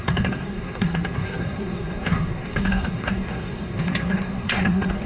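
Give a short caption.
Water bubbling in a pot on a gas stove under a steady low hum.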